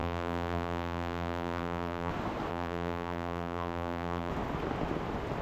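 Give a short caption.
Heavy rain pouring steadily, mixed with runoff water rushing along a flooded road, with a few sharp ticks of single drops through it.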